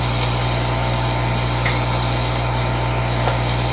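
A few faint, light clicks of steel tweezers against the metal reballing stencil and Kapton tape as the reballed chip is peeled off, over a steady low hum.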